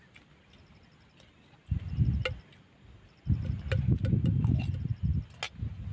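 Gusts of wind rumbling on the microphone in uneven bursts, about one and a half seconds in and again from midway. A few sharp clinks of a spoon on a metal camping pot cut through, over a faint pulsed chirping of insects.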